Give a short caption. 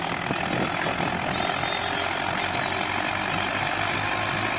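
Belarus 510 tractor's diesel engine running steadily under load while it pulls a working straw reaper through wheat stubble, with the reaper's machinery adding a dense whirring.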